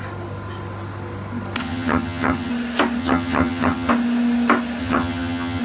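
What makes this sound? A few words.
knife chopping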